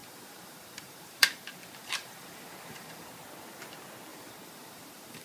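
Plastic toy tools being handled and knocked together: a few sharp clacks, the loudest about one and a half seconds in, then a quick cluster of clacks near the end.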